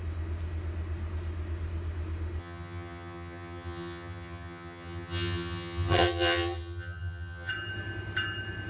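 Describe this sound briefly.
Metrolink F125 diesel locomotive's engine running with a steady low hum as the train pulls in and stands.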